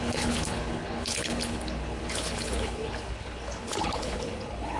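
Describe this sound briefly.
Water being poured onto potted plants, splashing and dripping onto soil and pebbles in irregular bursts.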